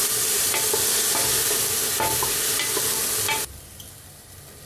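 Onion sizzling as it browns in hot olive oil in a pressure cooker pot, stirred with a utensil that clinks against the pot every half second to second. The sizzle cuts off abruptly about three and a half seconds in.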